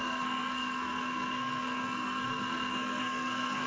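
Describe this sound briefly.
CR926 common rail test bench running an injector test: its drive motor and high-pressure pump give a steady hum with several constant high whining tones.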